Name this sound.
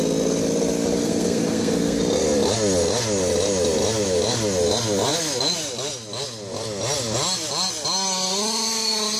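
RC car engine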